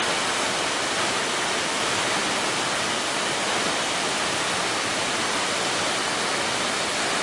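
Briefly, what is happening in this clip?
Tall waterfall plunging into a rocky pool: a steady rush of falling water and spray that never lets up.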